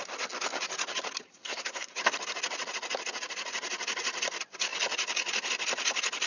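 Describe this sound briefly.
Hand saw cutting through a woody alagaw stem.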